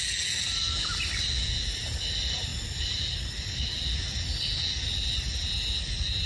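Outdoor ambience: a steady, pulsing high insect trill over a low rumble, with a faint chirp about half a second in.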